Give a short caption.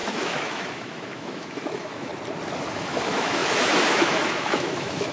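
Small sea waves breaking and washing onto the shore.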